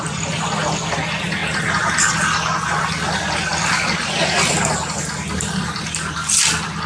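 Small wet clicks and smacks of a long-tailed macaque mother chewing green food and her baby suckling, over a faint rustle of dry leaves, with one louder sharp crackle near the end.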